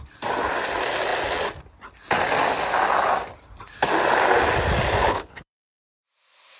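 Water from a garden hose spray nozzle hitting a plastic kiddie pool, in four spurts of a second or so each with short breaks between, then stopping about five seconds in.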